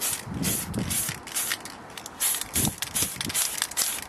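Aerosol can of silver spray paint hissing in short, quick bursts, about two or three a second, as a silver backing coat goes onto the inside of a polycarbonate RC car shell.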